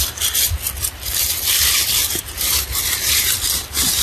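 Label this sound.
rustling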